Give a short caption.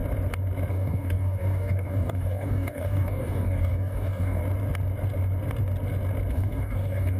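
Steady low rumble of wind buffeting and road vibration picked up by a GoPro Hero 2 mounted on a bicycle's seat post as the bike rolls along a paved path.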